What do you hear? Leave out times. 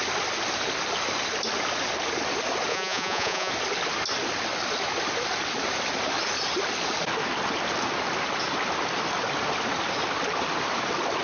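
Steady rush of flowing river water.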